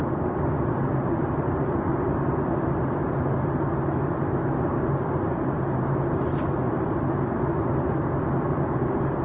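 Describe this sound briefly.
Steady cabin drone inside a Boeing 737 MAX 8 during descent: its CFM LEAP-1B turbofan engines and the rush of air along the fuselage, heard from a window seat.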